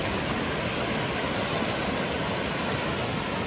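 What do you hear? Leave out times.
Ocean surf on a sandy beach: a steady wash of breaking waves.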